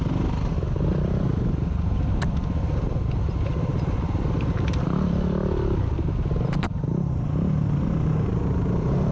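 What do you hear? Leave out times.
Yamaha WR250R single-cylinder four-stroke dirt bike engine running under changing throttle as it is ridden along a dirt single track, pitch rising and falling. Wind noise on a helmet-mounted microphone sits over it, with a few sharp clicks of brush or stones striking the bike.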